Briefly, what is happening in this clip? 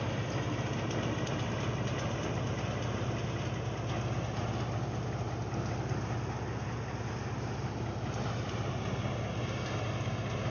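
Tractor-driven paddy thresher running under load with a loud, steady drone.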